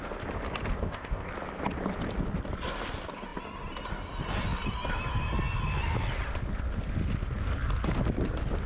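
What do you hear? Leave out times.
Wind buffeting the microphone of a mountain biker's camera during a ride, a heavy low rumble mixed with the rattle of the bike on the trail.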